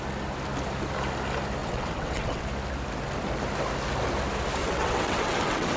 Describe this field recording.
Rocks and waves, Very hot weather, Zoom H6 Ms+ Rode NT4